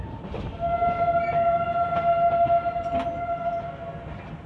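Train horn sounding one long, steady note that starts about half a second in and lasts about three and a half seconds, over the rumble and clicking of a train.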